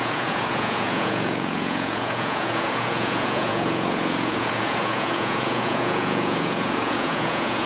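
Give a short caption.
Motorcycle engine running loud and steady as the bike rides around the vertical wooden wall of a Wall of Death drum, its note rising and falling over and over.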